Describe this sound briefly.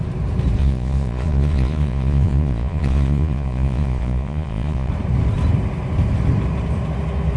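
Scania L94UB single-deck bus with ZF gearbox under way, heard from inside the saloon: a loud, steady low engine and road rumble with a faint whine that drifts in pitch and occasional light rattles.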